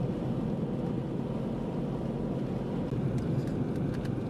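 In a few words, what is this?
vehicle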